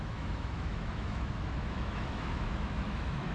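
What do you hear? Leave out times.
Steady traffic noise from cars passing on a multi-lane city road.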